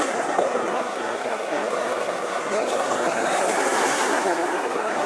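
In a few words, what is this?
ocean waves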